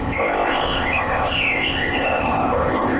Campane e canti di uccelli nel centro di Parabiago
Parabiago Milan, Italy